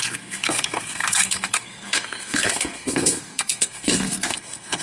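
Sheet-metal housing of a 12 V 5 A power supply being taken apart by hand: irregular metallic clicks, clinks and scrapes as the circuit board is worked out of the case.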